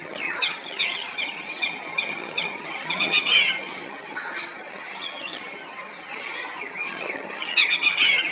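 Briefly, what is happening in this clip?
Red-wattled lapwing calling.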